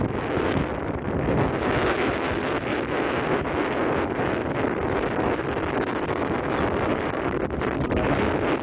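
Wind blowing hard across a phone's microphone: a loud, steady rushing noise heaviest in the low end.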